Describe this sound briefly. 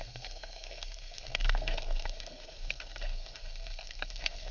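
Muffled underwater sound of a diver's breathing.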